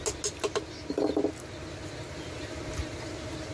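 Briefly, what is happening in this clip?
A claw hammer tapping rapidly on the metal housing of an Alkon NS 150 water pump.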